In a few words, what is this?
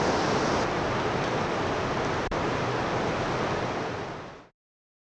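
rain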